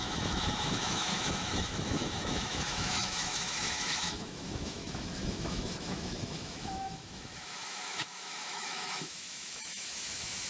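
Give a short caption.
Steam-hauled train on the move, heard from a carriage window behind the locomotive: a continuous mix of wheels on rail and steam hiss.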